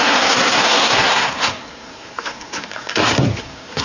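White foam packing blocks rubbing and scraping against a cardboard box as a foam-packed unit is worked up and lifted out of it. There is a long scrape through the first second and a half, a few knocks a little past three seconds, and more scraping near the end.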